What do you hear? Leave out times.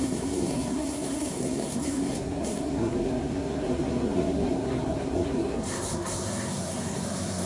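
Compressed-air paint spray gun hissing steadily as it sprays a wooden table.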